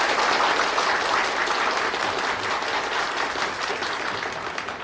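Audience of a few dozen seated people applauding. The clapping starts abruptly and slowly dies away.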